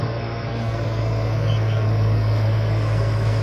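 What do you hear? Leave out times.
Case 770EX backhoe loader's diesel engine running steadily while digging and loading soil, growing louder in several spells under load, with a few sharp clanks from the bucket and arm.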